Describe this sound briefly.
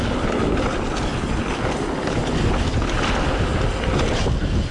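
Wind buffeting the microphone of a mountain bike riding a bike-park trail, a steady loud rumble, with scattered knocks and rattles as the bike runs over the ground.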